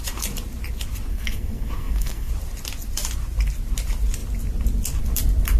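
A person chewing a crunchy chocolate-coated coconut wafer bar: a run of irregular, crisp crunches.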